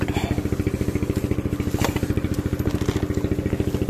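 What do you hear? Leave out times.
A small engine running steadily at constant speed.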